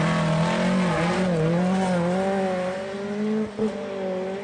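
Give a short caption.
Volvo 240 rally car's engine at high revs as the car drives past on a gravel stage.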